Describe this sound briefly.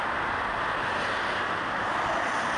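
Steady road traffic noise, with vehicle engines running and passing.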